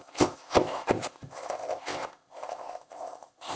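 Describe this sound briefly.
Scissors snipping through a sheet of patterned paper-pad paper, in an uneven run of sharp cuts along a traced template line.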